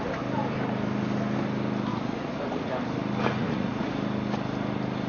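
Outdoor street background: a steady low mechanical hum under a general noise of the town, with faint voices and a sharp click about three seconds in.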